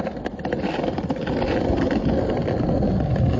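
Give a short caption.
Small hard wheels of a kick scooter rolling over hexagonal paver stones, a continuous rumbling scrape that swells and eases with speed.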